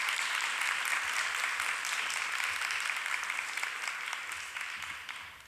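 Audience applauding, a dense patter of many hands clapping that dies away over the last second or so.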